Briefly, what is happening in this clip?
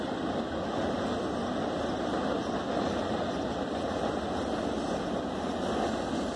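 Norfolk Southern freight train's cars rolling steadily across a long stone arch bridge: a continuous wheel-on-rail rumble that holds level throughout, with no horn.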